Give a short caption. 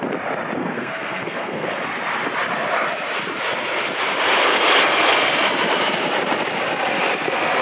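Boeing 777-200ER twin-jet landing.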